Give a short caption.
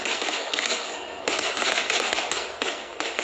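Aerial fireworks bursting overhead in a dense, continuous crackle of many sharp pops.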